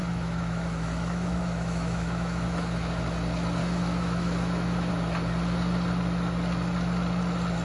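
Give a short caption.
Tamco S7000 tracked combine harvester running steadily while harvesting maize: a constant engine and machinery drone with a strong low hum that holds the same pitch and level throughout.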